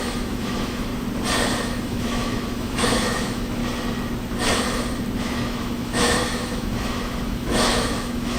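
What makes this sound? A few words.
breathing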